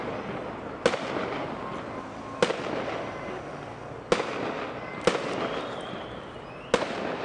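Fireworks display: aerial shells bursting with sharp bangs, seven in all, about every one to two seconds, with steady noise carrying on between them.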